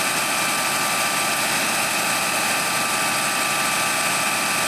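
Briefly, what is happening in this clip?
Fire engine's diesel engine running steadily with a constant whine on top, driving the pump that feeds the hoses laid out from the truck.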